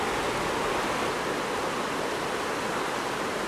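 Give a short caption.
Steady rush of river water flowing, an even noise with no bird calls heard over it.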